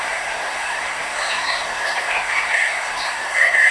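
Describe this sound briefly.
Handheld hair dryer blowing steadily on a wet kitten's fur.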